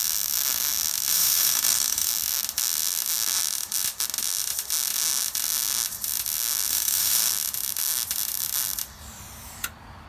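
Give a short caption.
Wire-feed welder arc crackling as a bead is run on a steel bracket.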